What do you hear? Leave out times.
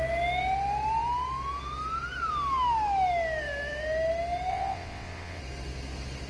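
Fire engines running at the scene with a steady low drone.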